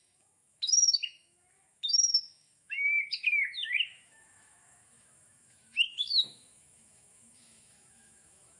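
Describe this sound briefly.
White-rumped shama of the Bornean race singing in full voice: a varied run of loud whistled and warbled phrases with short pauses between them.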